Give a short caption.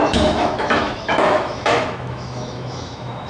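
Kitchen clatter of metal cookware and utensils on a gas stove.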